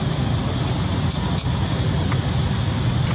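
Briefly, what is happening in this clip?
Outdoor ambience: a steady, high insect chorus that swells and fades gently, over a low steady rumble.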